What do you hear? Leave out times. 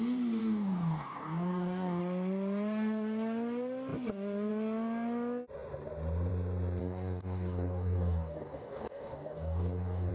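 Rally cars taking a tight hairpin one after another, engines revving up and down as they brake, turn and accelerate away, with tyres squealing on the tarmac. The sound breaks off and starts again several times as separate passes follow each other.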